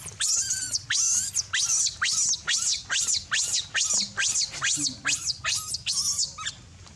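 Baby macaque crying: a rapid run of shrill screams, each falling sharply in pitch, about two to three a second, that breaks off about a second before the end.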